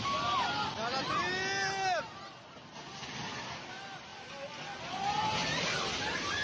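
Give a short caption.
People shouting and crying out in alarm over a loud, continuous rushing noise as a building collapses in a cloud of dust.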